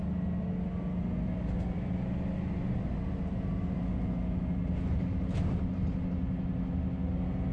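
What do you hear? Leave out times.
Scania K270UB bus's five-cylinder diesel engine driving the bus along, heard from inside the passenger saloon: a steady low drone, with the engine note rising and falling as the bus speeds up and slows. A few sharp clicks and rattles are heard along the way.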